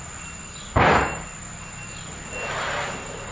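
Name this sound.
knock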